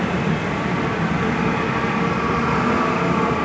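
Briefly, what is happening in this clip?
Steady din of city street traffic, motor vehicle engines running.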